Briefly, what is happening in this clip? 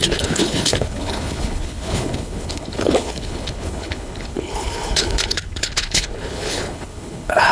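Dry reed stalks rustling and crackling in irregular bursts as they are pushed through and handled, with a few sharp clicks.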